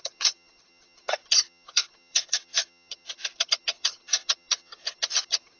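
Chef's knife chopping an onion on a plastic cutting board: a faint, quick, uneven run of sharp knocks, several a second.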